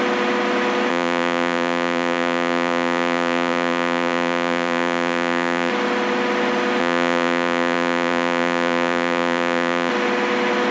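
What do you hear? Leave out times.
Engine of a small digger running steadily, an even drone, while its hydraulic arm presses the bucket down to point-load a concrete slab.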